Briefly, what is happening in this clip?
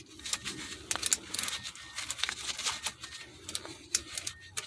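Small ratcheting box wrench clicking in irregular runs as it tightens a brake caliper's bleeder screw, closing it after bleeding air from the brake line.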